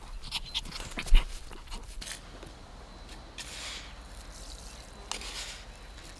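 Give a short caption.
A dog and a cat tussling on grass: scattered rustles and clicks.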